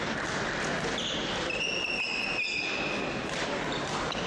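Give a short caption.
Badminton rally on a wooden sports-hall court.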